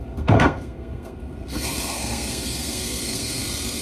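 A single knock, then water running from a tap in a steady hiss that starts about one and a half seconds in and shuts off just before the end.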